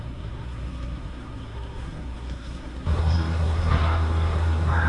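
Steady low hum of outdoor background noise, which steps up clearly louder about three seconds in.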